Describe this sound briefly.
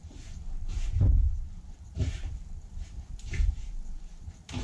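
Hands mixing and squeezing a large batch of pizza dough in a metal bowl.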